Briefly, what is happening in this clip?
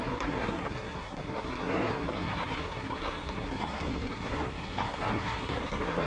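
Wind rushing over the microphone of a downhill skier, with the scrape of skis on groomed snow, swelling and easing in waves.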